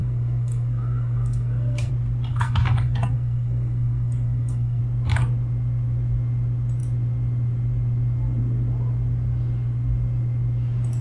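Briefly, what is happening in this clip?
Computer keyboard keystrokes and mouse clicks in scattered small clusters, over a steady low hum.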